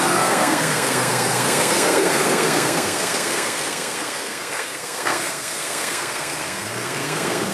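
Land Rover Defender P300's inline four-cylinder petrol engine revving up and down as the vehicle ploughs through deep, wet mud, with the tyres throwing up a loud, steady rush of splashing mud and water. The engine note rises and falls at the start and again near the end.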